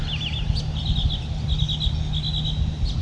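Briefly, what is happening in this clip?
Songbirds singing: quick repeated chirps.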